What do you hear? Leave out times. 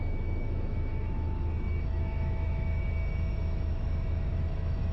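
Helicopter rotor and turbine engine heard from inside the cabin. A steady, fast, low rotor beat runs under a constant high turbine whine.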